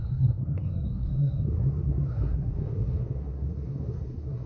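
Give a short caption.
Steady low rumble of a vehicle's engine and road noise while driving slowly through street traffic, with scattered light clicks and knocks.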